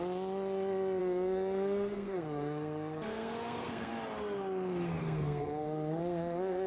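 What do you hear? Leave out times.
Fiat Seicento rally car's engine revving hard on a special stage, its pitch climbing and dropping again and again as the driver accelerates, shifts and lifts off through the corners.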